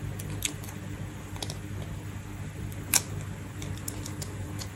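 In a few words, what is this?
plastic toy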